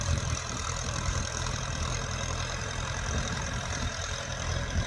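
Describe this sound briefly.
Kubota M6040 tractor's four-cylinder diesel engine running steadily under load as it pulls a disc plough through dry soil. It grows steadily louder as the tractor approaches.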